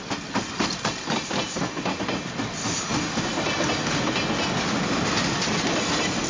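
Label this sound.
train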